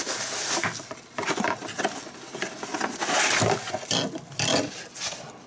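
Cardboard packaging and bubble wrap rustling and crinkling in irregular bursts as bubble-wrapped lamps are pulled out of their box.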